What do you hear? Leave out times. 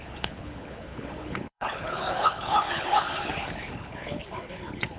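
A futsal ball being kicked and bouncing on a hard outdoor court.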